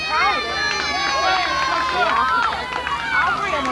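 Young girls' voices shouting and calling out over one another, with one long drawn-out call in the first couple of seconds.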